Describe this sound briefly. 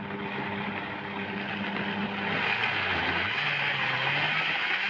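Countertop blender running, blending fruit and leafy greens with water into a smoothie.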